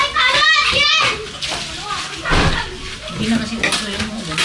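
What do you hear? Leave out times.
Children's voices calling and chattering.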